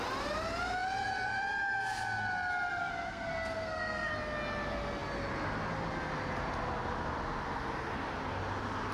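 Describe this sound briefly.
Fire engine siren wailing. It rises.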